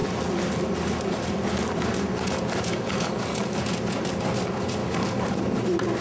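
Soft, irregular hoofbeats of a pony trotting on arena sand, over a steady low hum, with one sharper click about six seconds in.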